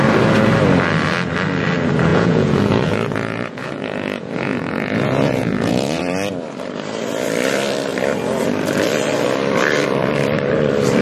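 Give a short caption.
Several dirt bike engines revving and accelerating around a muddy grasstrack, their pitch repeatedly rising and falling as they shift, with more than one bike running at once.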